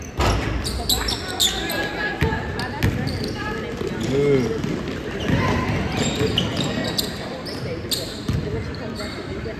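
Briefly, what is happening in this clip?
A basketball game on a gym's hardwood court: the ball bouncing in repeated sharp knocks, with players' and spectators' voices talking indistinctly in the echoing hall.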